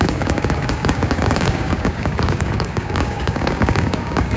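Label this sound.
fireworks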